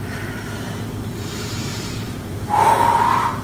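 A woman breathing hard while exercising: faint breaths in the first half, then a louder, voiced exhale about two and a half seconds in.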